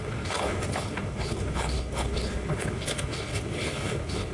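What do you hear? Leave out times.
Small clicks and taps of a screwdriver and self-tapping screws being handled while the circuit board is screwed into the camera housing.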